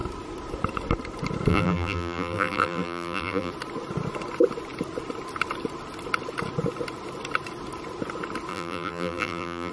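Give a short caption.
Underwater ambience: a steady faint whine over a low hiss, scattered with sharp clicks and crackles and a few louder knocks.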